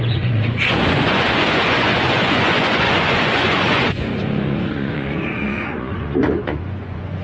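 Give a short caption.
Compressed air blowing out of the outlet valve of a 3HP, 120-litre Power Craft air compressor tank: two loud hissing blasts.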